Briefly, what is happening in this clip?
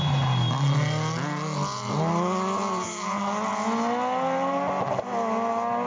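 Two rally cars passing in close succession on wet tarmac, their engines revving hard. The pitch climbs and drops with gear changes.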